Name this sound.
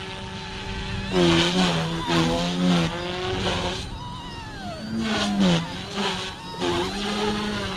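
RC helicopter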